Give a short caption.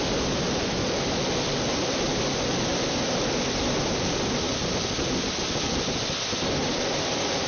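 Homemade air-breathing jet engine with a stainless de Laval nozzle, fed by an electric blower, firing with a loud, steady rushing roar of flame and air.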